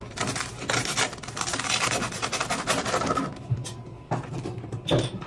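Crisp crust of a toasted, cheese-topped stuffed bread roll crunching and crackling as it is cut and broken open by hand. The crackles come in a dense, irregular run, thin out after about three and a half seconds, and end with a couple of louder cracks.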